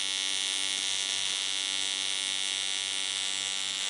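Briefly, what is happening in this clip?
AC TIG arc from an R-Tech TIG261 inverter welding a thick aluminium engine-crankcase casting at heavy amperage on the welder's easy-set defaults. After a brief hiss of gas.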